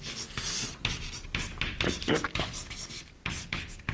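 Chalk writing on a blackboard: a quick, irregular run of short scratches and taps as a word is written out.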